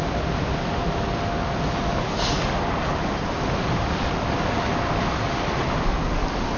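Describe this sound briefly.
Rainy city street: a steady wet hiss of rain and tyres on wet road with motor traffic passing.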